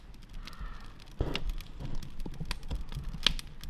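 Campfire crackling: burning wood giving off irregular sharp snaps and pops, a couple of them louder than the rest.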